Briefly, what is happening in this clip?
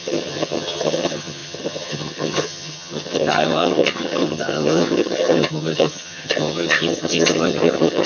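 A steel ladle stirs and scrapes around a metal pot of chicken curry gravy cooking over a wood fire, with many small clinks and scrapes over a sizzle.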